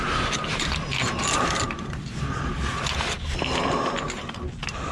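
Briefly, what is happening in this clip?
Metal climbing gear clinking and rattling as a climber handles protection on the harness, trying to find a piece that fits the crack, with scattered sharp clicks.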